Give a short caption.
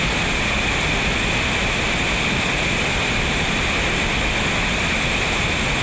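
Steady rush of whitewater pouring over Baby Falls, a rock-ledge waterfall on the Tellico River, loud and unbroken.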